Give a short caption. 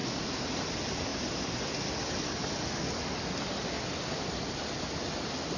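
Forest river rushing: a steady, even wash of running water.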